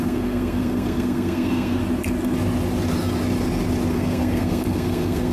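Steady low electrical hum, with a few light handling clicks near the start and another about two seconds in.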